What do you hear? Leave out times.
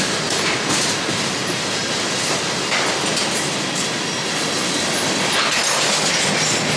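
Freight train of three-bay covered hopper cars rolling past: a steady rumble of steel wheels on rail, with occasional clicks as wheels cross rail joints.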